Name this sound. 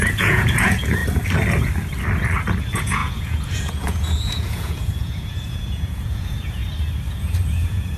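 dog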